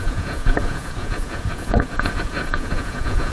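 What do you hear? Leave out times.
Handling noise from a chest-worn camera during a walk: faint rustling with about six sharp knocks at irregular intervals.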